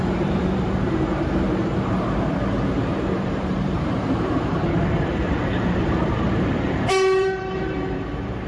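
Steady rumble of trains standing in a station, with a low hum running through it, then one short, loud train horn toot about seven seconds in.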